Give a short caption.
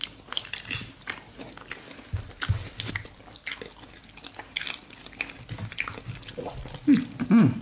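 Close-miked mouth sounds of eating soft agege bread, fried plantain and mashed ewa agoyin beans: irregular chewing, wet lip smacks and clicks, with a few louder bites and mouth noises scattered through.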